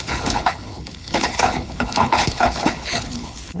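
Open wood fire in a fire pit crackling, with irregular small pops and snaps.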